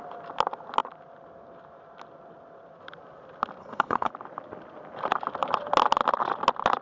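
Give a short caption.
Golf cart driving over a wooden plank bridge. A steady motor whine and hum run throughout.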